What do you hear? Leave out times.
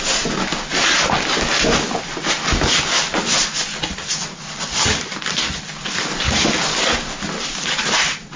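Gear being handled and packed into a padded foil bag: irregular rustling, scraping and clicking.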